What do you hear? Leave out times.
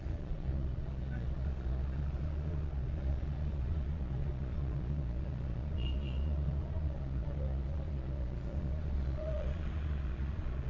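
Bus engine and road noise heard from inside the moving bus: a loud, steady low rumble.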